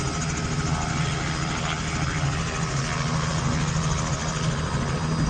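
Small helicopter running at ground idle on the pad: a steady low engine drone with a fast, even pulsing.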